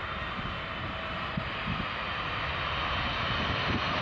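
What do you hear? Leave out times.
Boeing 747-400's four GE CF6-80C2 turbofans during landing, touchdown and rollout, the jet roar growing louder as the airliner comes down and passes.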